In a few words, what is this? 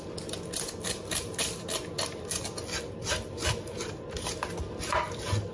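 kitchen tap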